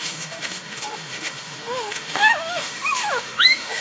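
Shetland sheepdog puppy whimpering: short, high, squeaky cries that rise and fall in pitch, one at the start and a quicker run of four or five in the second half.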